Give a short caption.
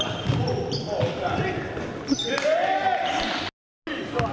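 A basketball being dribbled on a hardwood gym floor, with sneakers squeaking and players' voices calling out, echoing in a large gym.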